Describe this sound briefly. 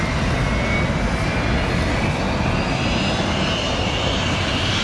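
Airliner jet engines at taxi power.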